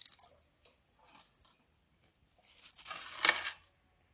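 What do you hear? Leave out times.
Plastic tarp rustling and metal bowls clinking as they are handled.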